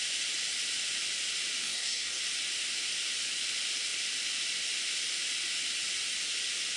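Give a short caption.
River water rushing over rocks in shallow rapids, a steady hiss.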